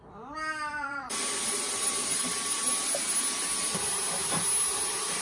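A cat meows once, a drawn-out call that rises and falls in pitch. Then a handheld cordless vacuum cleaner switches on suddenly, about a second in, and runs steadily with a thin high whine.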